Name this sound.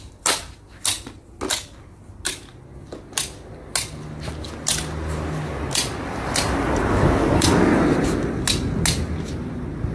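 pruning shears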